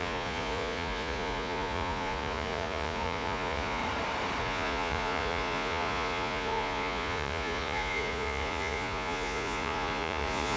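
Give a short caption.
Long intermodal container freight train rolling past on curved track.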